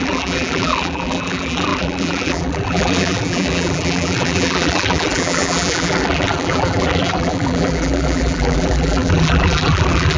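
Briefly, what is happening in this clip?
HO-scale electric slot cars running on the plastic track, a rattling mechanical whir that swells as cars pass close by.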